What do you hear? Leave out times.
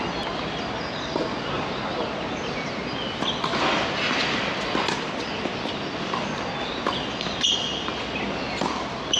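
Tennis balls being struck by rackets and bouncing on the court.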